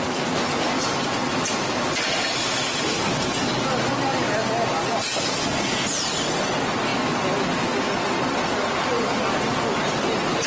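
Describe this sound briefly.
Bottled-water line's film wrapping packer and bottle conveyors running: a steady, loud mechanical clatter and rumble.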